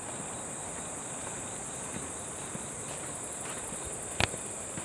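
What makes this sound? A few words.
insects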